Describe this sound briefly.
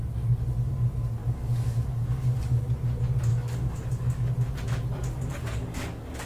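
DEVE (MB KONE) hydraulic elevator car travelling between floors with a steady low hum.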